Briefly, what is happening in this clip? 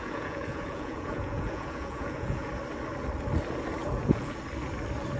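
Wind rushing over the microphone and rolling road noise from a fat-tire electric bike cruising along an asphalt road.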